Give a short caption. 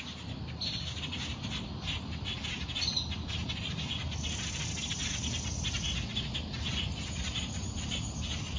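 Wild birds chirping and calling.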